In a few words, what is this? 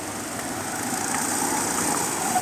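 go-kart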